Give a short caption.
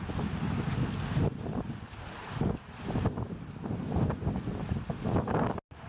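Storm-surge waves on the flooded Elbe splashing against a quay edge, with strong wind buffeting the microphone.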